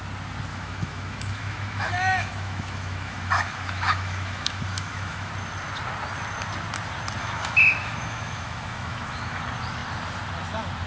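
Distant players shouting on an open soccer field, one high call about two seconds in and a few more shortly after, over a steady low rumble.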